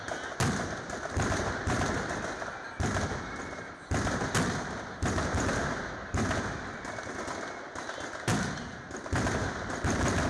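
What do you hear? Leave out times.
Mascletà.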